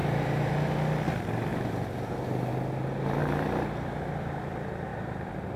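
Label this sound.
motorcycle engine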